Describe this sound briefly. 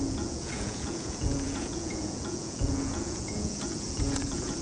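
Steady high-pitched chorus of summer insects buzzing continuously, with a few soft low thumps of footsteps on the forest floor.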